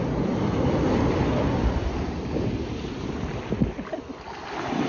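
Small waves washing in over a dark, gritty sand shore, with wind on the microphone. A short thump sounds about four seconds in.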